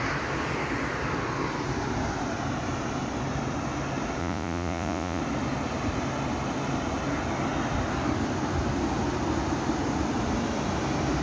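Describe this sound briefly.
Steady rush of water pouring from a dam's outlet opening into a concrete canal, an even, unbroken noise.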